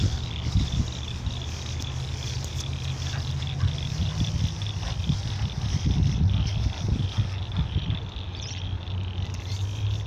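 Tall grass rustling and brushing as a dog moves and rolls through it, with irregular low thumps that are busiest around five and a half to six and a half seconds in. A steady high-pitched drone runs underneath.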